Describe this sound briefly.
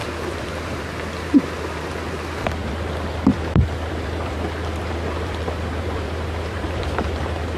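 Steady hiss of water, with a few short, sudden knocks and thumps over it.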